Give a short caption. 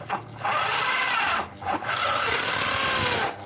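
An electric drill spins a Bison hole saw into a board of hard wood, the saw teeth grinding and rasping slowly through it, with the pitch wavering as the drill is rocked.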